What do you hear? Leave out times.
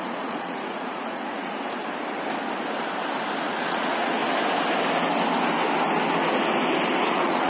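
Street ambience.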